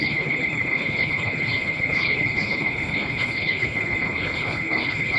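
Steady, high-pitched insect trilling with short, rapidly repeated chirps above it, over a low background rumble.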